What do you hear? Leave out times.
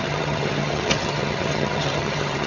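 A few light clicks and taps as a glass spice jar and measuring spoon are handled over a bowl.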